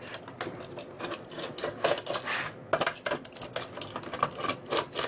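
Quick irregular clicks, taps and scrapes of fingers working the metal bottom plate of a USB postal scale, shifting it against the case as it comes loose.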